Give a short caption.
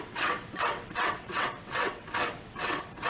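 Lime rind being rubbed against the fine side of a metal box grater to take off the zest.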